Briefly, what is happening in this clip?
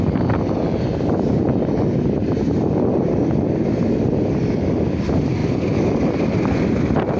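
Wind buffeting the microphone of a camera on a moving road bike: a loud, steady rumble of rushing air, with a few faint ticks.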